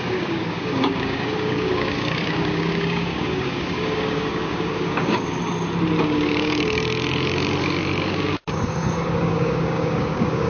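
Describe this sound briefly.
Daewoo wheeled excavator's diesel engine working under load, its pitch shifting as the hydraulics swing and lift the boom and bucket.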